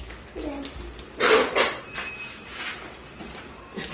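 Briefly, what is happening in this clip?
A knife and utensils knocking and clinking on a cutting board as grilled chicken is cut up, irregular sharp clicks and knocks throughout, with short bits of talk in between.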